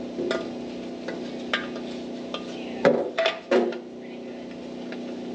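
Metal knocks and clanks of a Volvo S60R's rusted stock exhaust pipe being worked loose by hand, with scattered single knocks and a loud cluster about three seconds in, over a steady hum.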